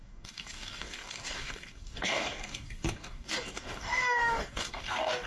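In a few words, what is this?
floor plastering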